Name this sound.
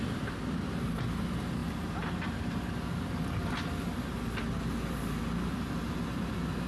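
backhoe loader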